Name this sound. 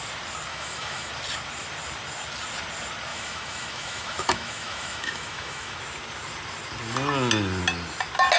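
insect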